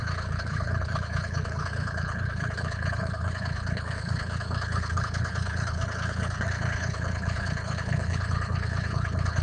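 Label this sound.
diesel engine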